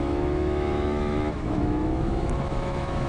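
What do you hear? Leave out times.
Ducati 916's V-twin engine at track speed, heard from on board the bike: it revs up, drops in pitch at each gear change, falls away as it slows for corners and climbs again.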